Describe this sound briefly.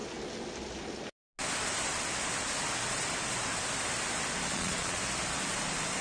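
Steady rain falling on a paved street, with water running off a roof spout onto the pavement.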